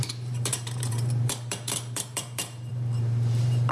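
Porlex Mini hand grinder's stainless steel grounds cup tapped against a metal dosing funnel to knock the coffee grounds out: a quick run of about ten sharp metallic clinks, then a single knock near the end.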